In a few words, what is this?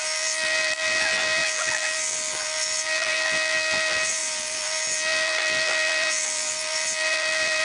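table saw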